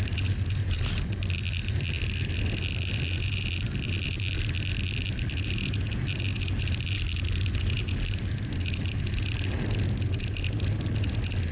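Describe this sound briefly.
Bicycle rolling along a tarmac road: a steady low rumble of tyres and wind on the microphone, with many small rattles and clicks from the bike.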